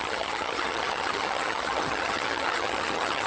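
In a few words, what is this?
waterfall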